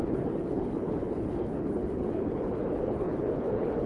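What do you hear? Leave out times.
A steady low rushing noise, like wind or a distant rumble.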